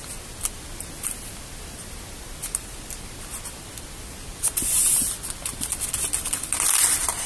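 Cardstock being handled and smoothed down by hand: faint rubbing and rustling of paper with a few light taps, and a louder rustle near the end.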